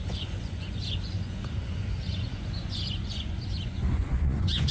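Small birds chirping, short high falling calls repeated every fraction of a second, loudest near the end, over a low outdoor rumble that grows louder about four seconds in.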